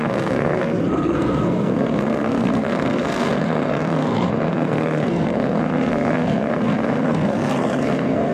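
Lifted mud ATV's engine running hard at high revs, its pitch wavering up and down as the oversized tyres spin and churn through deep mud.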